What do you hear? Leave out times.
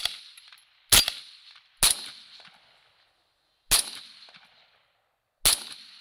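Six rifle shots.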